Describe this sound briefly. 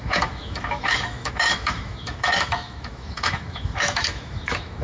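Nissan X-Trail rear handbrake shoe adjuster clicking over and over as it is turned with a screwdriver through the access hole in the brake disc, setting the handbrake shoes.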